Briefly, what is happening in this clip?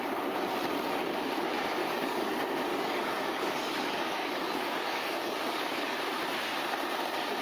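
Snowboards sliding and carving over packed snow: a steady scraping rush of the board edges on the piste, mixed with wind on the microphone.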